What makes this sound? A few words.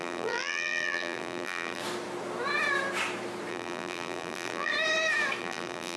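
cat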